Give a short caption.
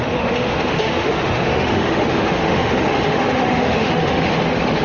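British Rail Class 33 diesel locomotive approaching and passing.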